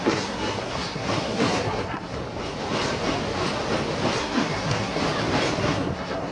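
Paddle steamer under way: its steam engine and paddle wheels running with a steady rhythmic beat over the churn of water.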